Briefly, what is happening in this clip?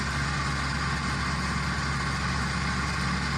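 John Deere 5100M tractor's four-cylinder diesel engine running steadily while pulling and powering a John Deere 450M round baler through a hay windrow.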